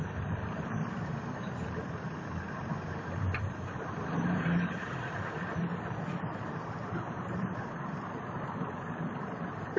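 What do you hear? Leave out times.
Hyundai Getz engine running while the car is inched along on lowered air suspension, its rear tyre pressing a pipe wedged under the wheel-arch lip to roll the arch.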